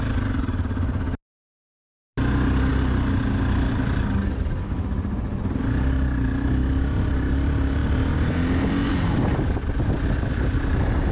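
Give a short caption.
Hero Xpulse 200 4V motorcycle's single-cylinder engine running at low speed.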